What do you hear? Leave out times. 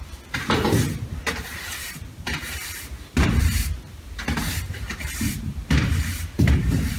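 Irregular footsteps and knocks on a wooden stage floor, with a push broom brushing and bumping the boards.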